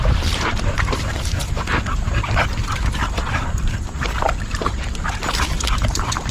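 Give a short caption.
A dog whining in short, repeated cries, over splashing water from dogs wading through a shallow creek.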